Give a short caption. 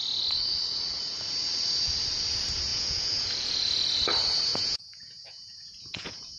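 A steady, high-pitched chorus of insects over a low rumble.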